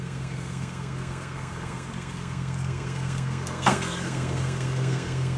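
A steady low engine hum that slowly grows louder, with one short sharp click about three and a half seconds in.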